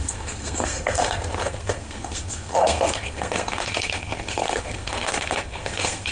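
Packaging crinkling and a seal being torn as a sealed accessory box is worked open: faint, scattered crackles and rustles, busiest from about two and a half seconds in until near the end.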